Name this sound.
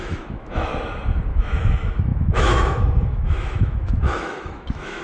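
breathing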